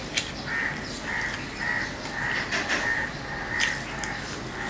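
Eating by hand, with fingers mixing rice and curry on a steel plate and a few sharp mouth clicks. A bird calls over it, short calls about twice a second starting about a second in.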